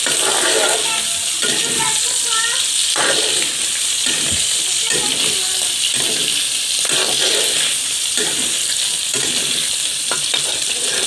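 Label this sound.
frying food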